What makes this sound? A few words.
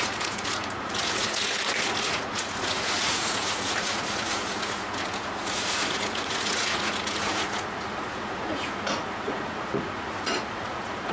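plastic bag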